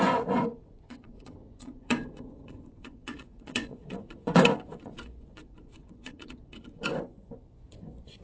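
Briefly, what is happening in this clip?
Irregular small clicks and ticks of screws and small parts being handled and fitted back into a printer chassis, with several louder rubbing scrapes at intervals.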